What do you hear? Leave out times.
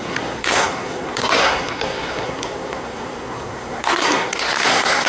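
Baseballs smacking into leather gloves during warm-up catch.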